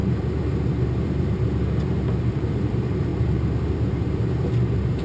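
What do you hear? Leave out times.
Steady low rumble of room noise.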